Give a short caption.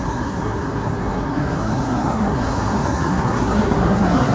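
Gusty wind on the microphone, a low rushing noise that grows steadily louder.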